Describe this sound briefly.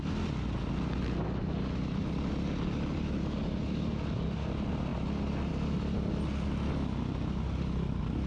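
2016 KTM 500 EXC's single-cylinder four-stroke engine running steadily under way, its pitch changing little.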